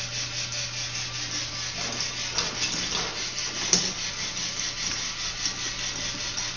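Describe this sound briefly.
K'nex ball machine running: small balls clicking and rattling along the plastic tracks and lifts over a steady low hum.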